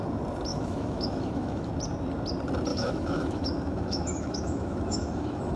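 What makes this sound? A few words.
bird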